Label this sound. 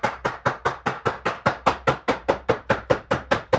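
trim router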